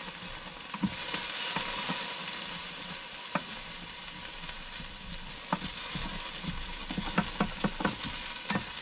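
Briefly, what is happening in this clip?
Food sizzling and frying in a large stainless cooker pot while it is stirred, the utensil scraping and clicking against the pot.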